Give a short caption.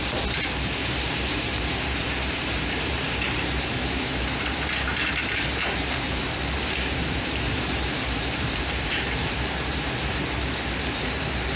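Steady machine hum and hiss with a constant high whine, broken by a few short metallic clinks of suspension parts being handled.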